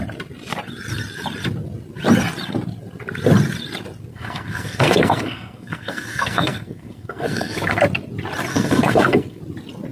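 Fishing reel being cranked against a hooked fish on a hard-bent rod, its gears and handle making a steady mechanical whirring and clicking. The sound rises to a louder surge about every second and a half.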